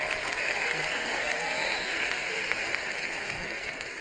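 Large audience applauding, with a little laughter in it, easing off near the end.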